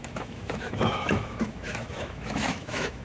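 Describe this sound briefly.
A hand scraping and rustling through packed mud and leaf debris in a roof gutter.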